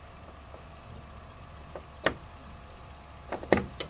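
A few light clicks and taps as an Intel Core i7-3770K processor is set into the motherboard's CPU socket: one sharper click about two seconds in and a quick cluster of three near the end, over a faint steady hum.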